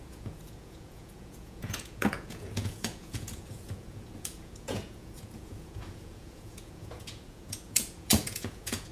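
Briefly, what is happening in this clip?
Irregular small clicks and taps of a carbon-fibre quadcopter frame, its arms and screws being handled and fitted by hand.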